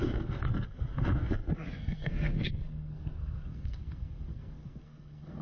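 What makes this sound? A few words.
handling noise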